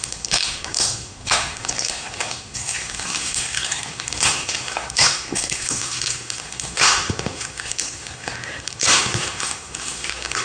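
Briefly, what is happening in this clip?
Hands squeezing, folding and kneading glossy slime mixed with beads and glitter.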